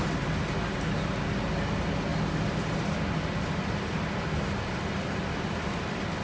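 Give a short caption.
Volvo 8900LE B7RLE city bus under way, heard from inside the passenger cabin: a steady low drone from the diesel engine and driveline with road noise.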